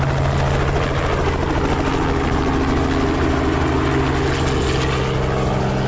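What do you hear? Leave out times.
Light helicopter flying low overhead, its rotor beating steadily over the engine's steady drone.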